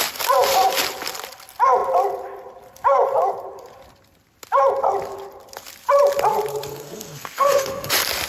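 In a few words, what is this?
dog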